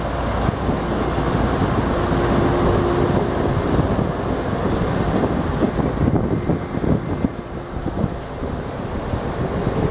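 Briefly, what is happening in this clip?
Gleaner S78 combine's diesel engine running as the combine drives slowly across the yard, with a steady whine that fades out and returns.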